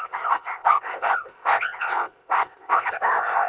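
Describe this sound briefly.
Alaskan husky sled dogs in harness yipping and whining, a string of short rising-and-falling cries.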